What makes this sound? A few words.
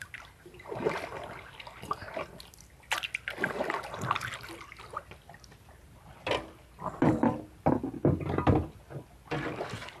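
water splashing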